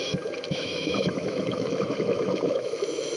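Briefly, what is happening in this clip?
Scuba regulator breathing underwater: spells of hissing inhalation alternating with gurgling rushes of exhaled bubbles, with a few knocks.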